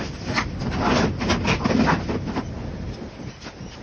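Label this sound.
handling noise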